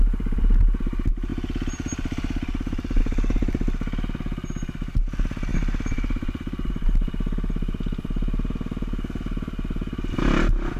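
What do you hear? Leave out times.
Dirt bike engine running with rising and falling revs as it is ridden over a dirt trail, under a heavy low wind rumble on the microphone, with a few sharp knocks from the bike over the bumps.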